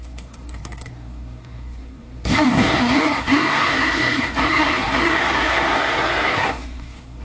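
Stick blender mixing soap batter in a plastic jug, starting about two seconds in and running loudly for about four seconds before stopping; its whine dips in pitch briefly a few times as the motor is pulsed or takes the load. This is the blend after the cream goes into the oils and lye solution, to bring the batter together.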